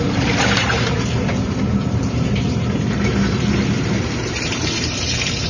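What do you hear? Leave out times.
Top-load washing machine agitating.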